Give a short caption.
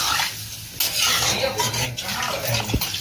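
A metal spatula stirring watery curry in a steel kadai: liquid sloshing, with a few sharp clinks of the spatula against the pan.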